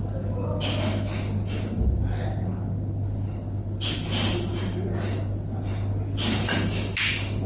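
A snooker shot: two sharp clicks about half a second apart near the end, the cue tip striking the cue ball and the ball knocking against another ball. Before it there is a steady low room hum, and a single dull thump about two seconds in.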